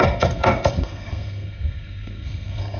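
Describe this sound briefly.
Kitchen knife chopping a rolled green leaf on a wooden cutting board. One cut.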